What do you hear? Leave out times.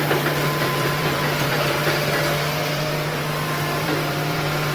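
Hitachi tracked excavator's diesel engine running steadily as the machine travels away, with a constant low hum and scattered sharp clanks.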